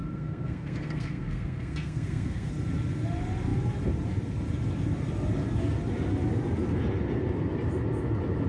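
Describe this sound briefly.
Eurotram running along street track, heard from on board.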